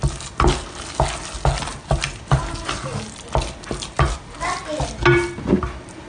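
Wooden spoon stirring and beating a stiff flour, water and oil churro dough in a stainless steel saucepan, knocking and scraping against the pan about twice a second. The knocking stops about five and a half seconds in.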